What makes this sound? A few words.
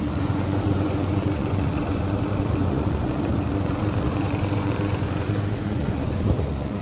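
lawn tractor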